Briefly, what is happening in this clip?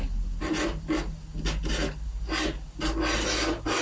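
Black felt-tip marker scratching faintly across paper in short, irregular strokes while outlining lettering.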